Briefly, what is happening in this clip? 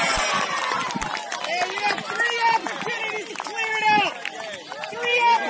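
Indistinct shouting and calling from many players and sideline spectators at a youth soccer game, voices overlapping.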